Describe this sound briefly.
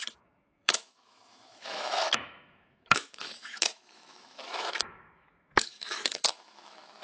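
Fingerboard tricks: sharp clicks of the miniature skateboard's tail popping and its wheels landing, with the rasp of its small wheels rolling along the surface between the clicks.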